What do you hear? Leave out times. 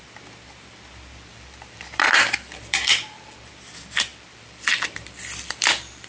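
Store-bought slime being handled: a run of irregular sharp clicks and pops as it is taken from its plastic tub and pressed into a bowl of clear slime.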